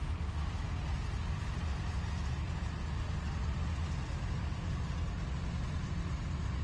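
Vintage Farmall tractor engines running steadily as the tractors drive slowly past, a continuous low rumble.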